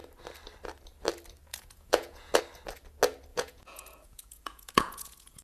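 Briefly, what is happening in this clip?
Chunks of Turkistan clay being bitten and chewed: many sharp crunches and cracks in quick clusters, with short pauses between bites.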